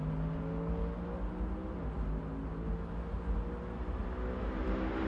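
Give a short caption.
Mercedes-AMG GT Black Series 4.0-litre twin-turbo V8 engine running hard as the car approaches.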